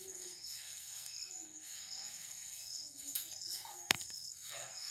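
Insects chirping: short high chirps repeat about every two-thirds of a second over a steady high whine, and there is one sharp click about four seconds in.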